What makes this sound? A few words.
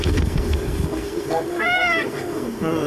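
cat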